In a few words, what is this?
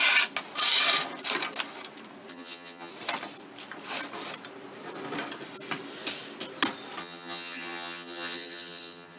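mallet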